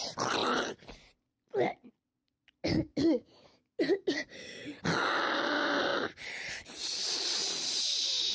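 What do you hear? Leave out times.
A child's voice making monster roars and growls in short, abrupt bursts.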